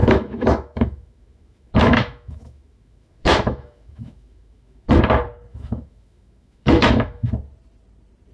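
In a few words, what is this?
tape roll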